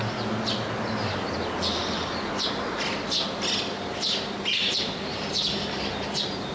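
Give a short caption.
Eurasian tree sparrow chirping.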